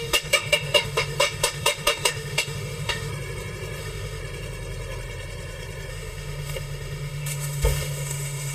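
A hammer knocks on the welded joint of a 1-inch round steel bar, about four sharp strikes a second, stopping about two and a half seconds in. A steady low hum follows, and near the end a stick-welding arc strikes and begins to crackle, with two thumps.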